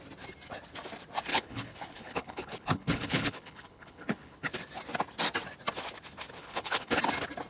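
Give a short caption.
Plastic CRT TV casing and screws being handled, with many sharp clicks and knocks, and short runs of a cordless drill backing screws out of the casing.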